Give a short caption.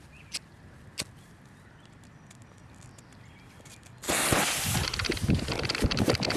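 Two short sharp clicks over quiet outdoor background.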